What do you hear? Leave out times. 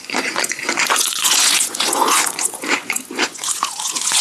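A person biting and chewing crunchy food close to the microphone, with dense, irregular crackling crunches throughout.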